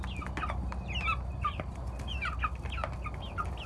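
A flock of young chickens, about ten weeks old, calling with many short, high chirps and peeps while they feed, with a few sharp taps among the calls.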